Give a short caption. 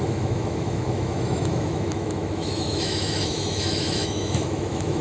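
Cabin sound of an articulated Mercedes-Benz O530G Citaro bus: a steady drone of the engine and ZF Ecomat automatic gearbox, with body and road noise.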